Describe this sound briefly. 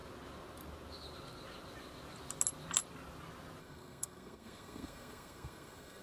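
Small metal parts of a Singer 1288 sewing machine clicking and jingling as its handwheel is worked loose and removed by hand and screwdriver. The clicks come in scattered short bursts.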